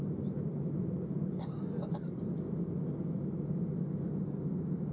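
Steady low cabin noise inside an Airbus A320-214 taxiing after landing, its CFM56-5B engines at idle thrust. A brief pitched sound cuts in about one and a half seconds in.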